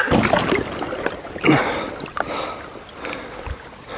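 River water splashing and sloshing as a large rainbow trout is held and lowered into the stream by hand for release, several splashes over the first few seconds, with low handling rumble on the microphone.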